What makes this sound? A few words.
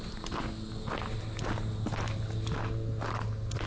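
footsteps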